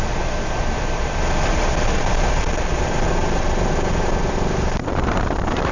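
Helicopter in flight heard from inside the cabin: steady engine and rotor noise with a thin, steady high whine. About four and a half seconds in it cuts abruptly to wind buffeting the microphone and water spray from a small boat running fast.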